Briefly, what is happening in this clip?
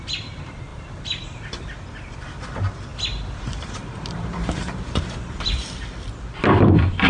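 Wooden boards knocking against each other and the wall as lumber leaning against it is handled.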